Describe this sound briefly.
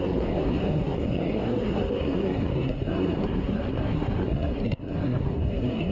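A car driving along a winding road, heard from an on-board camera: a steady, loud rumble of engine, tyres and wind on the microphone.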